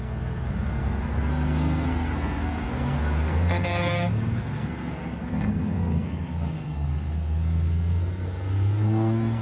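Semi trucks' diesel engines running as they pass slowly at parade speed, with one short air-horn blast about three and a half seconds in.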